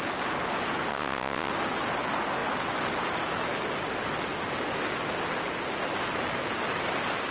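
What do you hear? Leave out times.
Steady rushing noise of wind buffeting the microphone and water rushing past a boat running at full speed.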